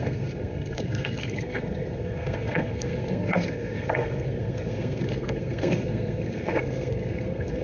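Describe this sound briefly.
Gill net being hauled into a small outrigger boat: scattered clicks and knocks as the net and its floats and sinkers land in the hull.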